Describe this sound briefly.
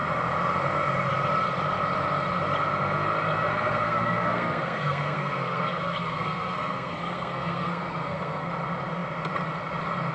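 Sodi RX250 rental go-kart's engine heard onboard at racing speed, its pitch rising and falling as the throttle is lifted and reopened through corners.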